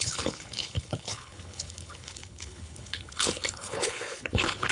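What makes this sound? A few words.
chewing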